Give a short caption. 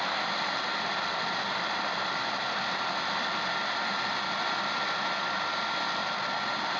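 MBB Bo-105 helicopter's turbine engines starting up.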